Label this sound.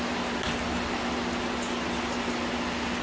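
machine hum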